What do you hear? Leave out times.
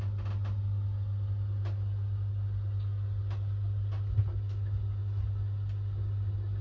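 LG Twin Mini washing machine running with a steady low hum while it drains, pumping its water out through the drain hose into the boat's bilge. A few light knocks are heard over the hum.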